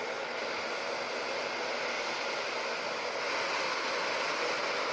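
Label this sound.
hot-air blower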